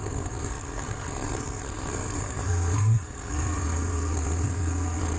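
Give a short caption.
Motorcycle engine running steadily under way on a gravel road.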